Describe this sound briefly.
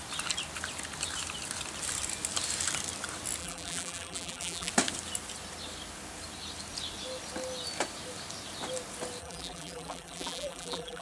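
A young Australian kelpie gnawing a raw lamb sparerib.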